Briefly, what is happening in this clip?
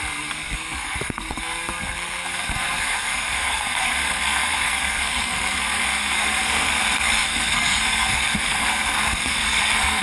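Sport motorcycle engine under way, its pitch rising and falling again and again as the rider works the throttle and gears through bends, over a steady rush of wind on the microphone.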